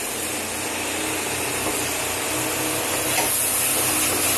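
Chickpea greens and masala sizzling in a pan covered with a steel plate: a steady hiss over a faint low hum, growing a little louder near the end.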